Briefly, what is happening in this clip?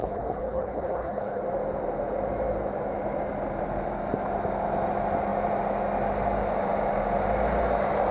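Jeep Wrangler engine running at crawling speed as the Jeep climbs over rocks close by, growing louder as it passes overhead.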